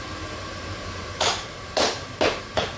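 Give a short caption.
Percussive massage: hands slapping and chopping on a clothed back.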